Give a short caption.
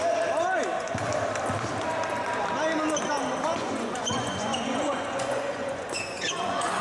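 Table tennis ball clicking off bats and the table in scattered sharp ticks, over steady chatter from many voices in a large sports hall.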